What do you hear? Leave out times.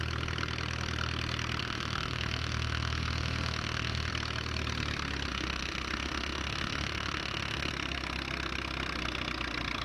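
Allis-Chalmers farm tractor engine idling steadily, a continuous low-pitched run.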